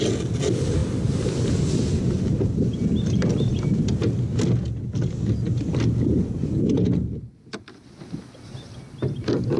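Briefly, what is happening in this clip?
Steady low rumble on a bass boat, with scattered knocks and clicks on the deck.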